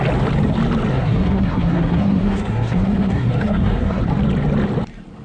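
Wind rushing over the microphone, mixed with water lapping against a plastic kayak hull, then cutting off abruptly about four and a half seconds in.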